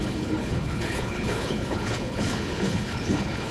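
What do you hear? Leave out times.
Union Pacific coal train's hopper cars rolling past: a steady rumble with a running clatter of wheels clicking over the rail joints. Faint high steady squeals from the wheels come and go.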